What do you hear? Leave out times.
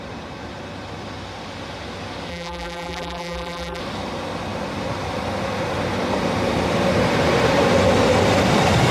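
Northern Class 155 diesel multiple unit running through the station without stopping.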